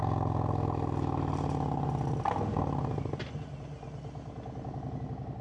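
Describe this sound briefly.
2017 Harley-Davidson Road Glide Special's Milwaukee-Eight V-twin engine and exhaust running on the move, heard from the rider's seat.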